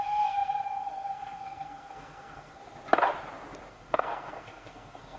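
Steam locomotive whistle blowing one steady, held note that cuts off about three seconds in, followed by two sharp, loud bangs about a second apart and the faint running of the approaching train.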